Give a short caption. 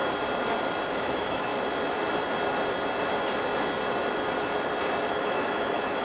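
20 W fiber laser engraver marking a logo onto an aluminium drink can: a steady hissing buzz with several high, fixed whining tones running through it, without a break.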